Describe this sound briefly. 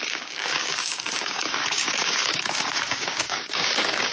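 Packaging being opened by hand: a taped cardboard mailer torn open.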